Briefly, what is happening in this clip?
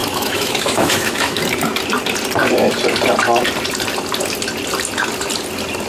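Water from a hand-held shower head spraying and splashing onto a puppy and into a bathtub, running continuously with scattered small splashes and knocks.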